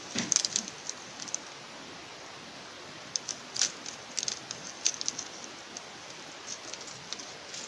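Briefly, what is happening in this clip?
Small packaging being handled by hand: scattered single taps and clicks from a small box and its lid.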